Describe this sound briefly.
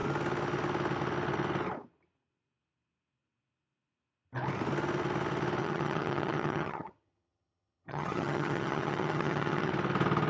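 Sewing machine stitching fabric at a steady speed in three runs.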